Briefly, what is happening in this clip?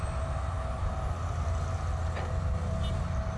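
Distant construction machinery, a hydraulic excavator and a dump truck, running.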